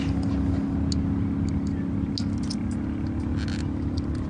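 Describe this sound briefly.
Small screwdriver picking at a plastic ignition coil connector to release the wire terminals' locking clips: scattered faint clicks and scrapes.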